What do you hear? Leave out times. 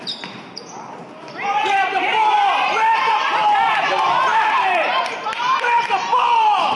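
Basketball bouncing on a hardwood gym floor.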